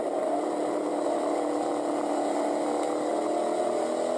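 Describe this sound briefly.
Pure stock dirt-track race car's engine heard from inside the cockpit at racing speed.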